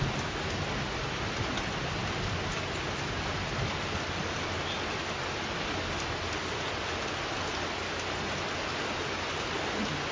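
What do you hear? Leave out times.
Steady rain: a continuous hiss with scattered faint drop ticks.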